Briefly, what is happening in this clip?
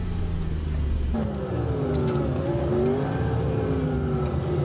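Nissan 240SX drift car's engine heard from inside the stripped, caged cabin, its revs falling and climbing again and again through the run.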